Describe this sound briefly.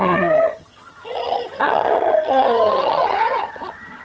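A baby squealing and laughing in high-pitched bursts that rise and fall in pitch.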